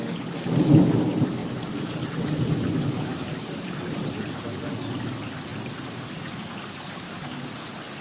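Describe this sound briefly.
Thunder rolling over steady rain.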